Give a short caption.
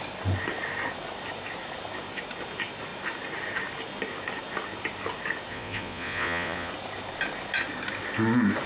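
A person chewing a mouthful of breaded, deep-fried chicken cutlet (chicken katsu), with soft mouth sounds and small scattered clicks.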